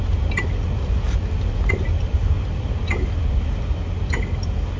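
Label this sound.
bong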